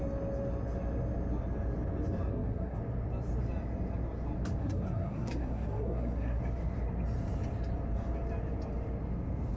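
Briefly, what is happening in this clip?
Train running on its rails, a steady low rumble heard from inside the carriage, with scattered clicks.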